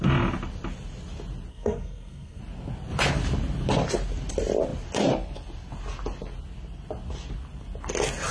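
A black patent stiletto pump pressing down on and flattening a soft white squishy ball on a laminate floor: a string of irregular squeaks and squishes from the ball, with several sharp clicks of the heel and sole, the loudest about five seconds in.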